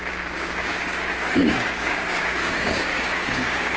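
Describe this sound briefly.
Audience applauding steadily in a large hall.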